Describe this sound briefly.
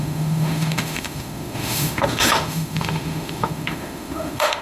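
Hammer tapping a screwdriver against the plastic knockout plug inside a Waste King garbage disposal's dishwasher inlet, to break the plug out.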